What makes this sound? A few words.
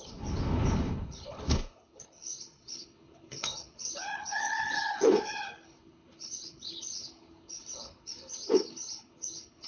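bananaquit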